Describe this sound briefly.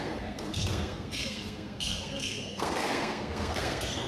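Squash rally.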